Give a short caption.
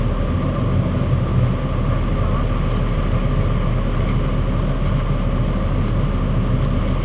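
Four-wheel-drive truck engine running steadily at low revs, a constant low hum.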